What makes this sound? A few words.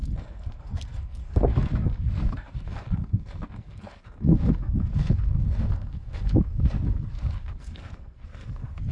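footsteps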